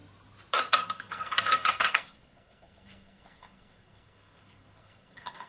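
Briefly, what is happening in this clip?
Oxyhydrogen (HHO) gas from a small electrolysis generator bubbling through a tube into an upturned water-filled bottle.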